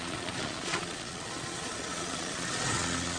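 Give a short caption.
Saloon car driving up and drawing in to the kerb.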